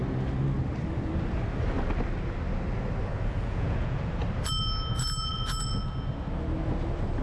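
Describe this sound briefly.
Bicycle bell rung in short groups of dings: three quick ones, a single one.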